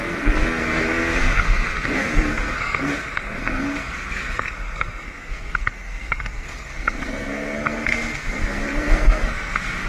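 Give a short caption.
Dirt bike engine revving up and dropping back again and again while riding a trail, its pitch climbing with each burst of throttle, with occasional knocks from the ride.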